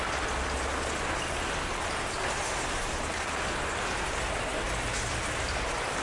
water tower tank drone, Torun Poland
playing the structural bars on the old water tank while it is raining outside